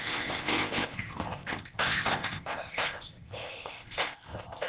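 Clear plastic bag crinkling as a wristwatch is pulled out of it: a dense rustle for about the first second, then separate, irregular crackles.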